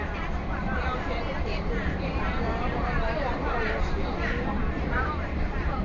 Chu-Kuang Express, from Pingtung station to Chaozhou station
Pingtung County, Taiwan